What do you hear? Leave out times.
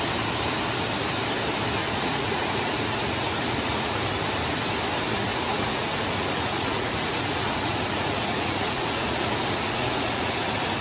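Waterfall: river water rushing steadily over a wide cascade of rock ledges, an even unbroken rush.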